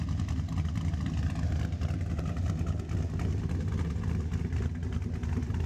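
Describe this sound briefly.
A 1995 Chevrolet 2500 pickup's 6.0 L Gen IV LS V8, fitted with a Brian Tooley Racing Stage 4 truck cam, idling steadily through true dual exhaust with glasspack mufflers.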